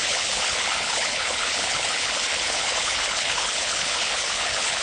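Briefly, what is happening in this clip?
Steady rushing of water cascading down a rock-face waterfall.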